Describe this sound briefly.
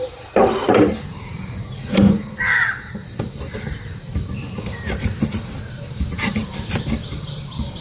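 Ambarella fruits being peeled against a curved iron blade fixed over a wooden board: faint scraping and clicking, with a few sharp knocks spread through. Crows caw in the background.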